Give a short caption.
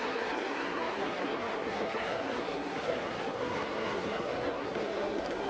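Ducati Desmosedici GP21 MotoGP bike's V4 racing engine running loudly, its pitch rising and falling slightly as the bike leaves the pit box.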